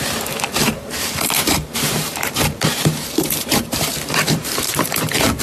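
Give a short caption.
Slime being pressed, stretched and kneaded by hand.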